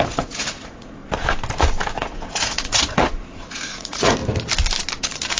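A trading card pack wrapper being torn open and crinkled, with scattered sharp clicks as the cards are handled; the loudest clicks come about three and four seconds in.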